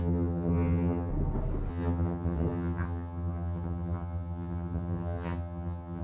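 High-pressure drain jetter running with a steady, even mechanical drone, with a few light knocks over it.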